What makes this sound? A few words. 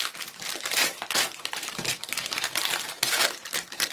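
packaging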